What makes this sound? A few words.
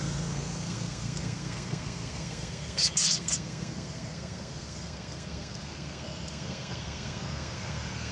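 traffic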